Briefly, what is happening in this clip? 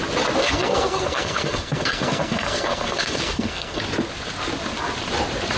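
Goats feeding at hay, bleating now and then over rustling and scattered knocks.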